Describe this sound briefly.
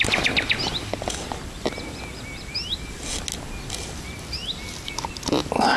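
Small birds calling.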